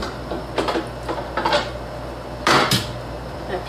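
Small knocks and clatter of things being handled and set down on a kitchen counter, with a sharp knock about two and a half seconds in and a second one just after.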